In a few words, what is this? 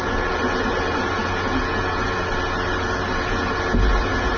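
electrical hum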